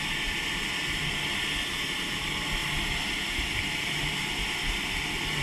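Four outboard motors running at speed, a loud steady drone mixed with the rush of wind and spray past the boat's stern.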